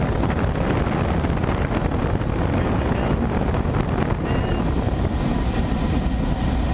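Steady rush of airflow over a glider's canopy in flight, heard from inside the cockpit.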